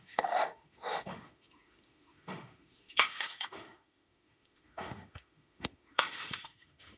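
Scattered, irregular clinks and scrapes of steel kitchenware while hot ghee is poured onto ground urad dal flour mixed with jaggery in a steel vessel.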